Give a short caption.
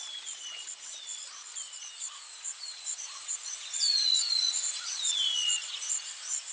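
Outdoor nature ambience: a continuous high, fast-pulsing insect trill with repeated short bird chirps that fall in pitch.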